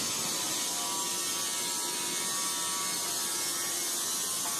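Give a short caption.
Steady mechanical noise of factory machinery running.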